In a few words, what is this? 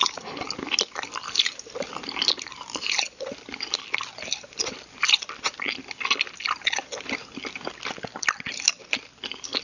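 chewing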